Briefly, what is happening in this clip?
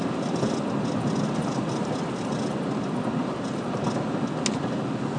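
Steady road noise of a car driving at speed, heard from inside the cabin.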